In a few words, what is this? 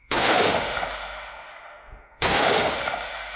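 rifle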